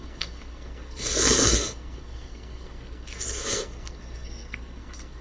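Instant ramen noodles slurped into the mouth twice: a loud slurp about one and a half seconds in and a shorter one about three and a half seconds in, then faint clicks of chewing.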